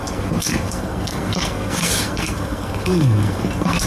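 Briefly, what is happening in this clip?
Fried crab shells being cracked and pulled apart by hand, with irregular sharp snaps and crackles, and chewing.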